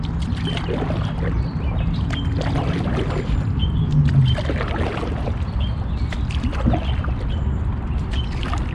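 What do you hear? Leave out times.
Paddles stroking and dripping beside an Old Town Discovery 174 canoe gliding on calm water, with small knocks against the hull.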